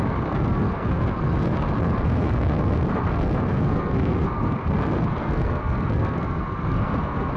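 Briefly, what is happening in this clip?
Motorcycle ride: heavy wind buffeting on the camera microphone over engine and road noise.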